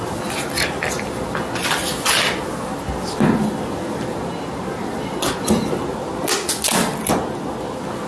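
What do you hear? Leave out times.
A series of light knocks and clicks from food packaging handled on a table: a round cardboard box of triangle cheese wedges set down and a plastic food container's lid lifted.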